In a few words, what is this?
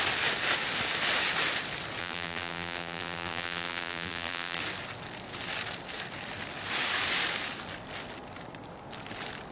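emergency blanket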